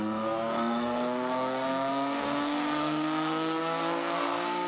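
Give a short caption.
Ford SVT Contour's cammed 3.0-litre V6, breathing through headers and a full exhaust, in a wide-open-throttle pull on a chassis dyno.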